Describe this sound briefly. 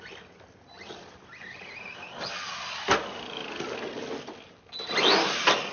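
Arrma Granite 3S RC monster truck driven in about four bursts of throttle. The brushless motor whines up and down in pitch while the tyres scrub over gravelly asphalt, with a few sharp knocks.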